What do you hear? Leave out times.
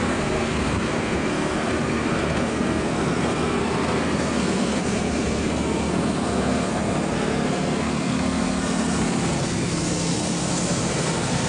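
Motorcycle riding in traffic: a steady engine hum under continuous wind rushing over the microphone, with the engine note shifting a little as the speed changes.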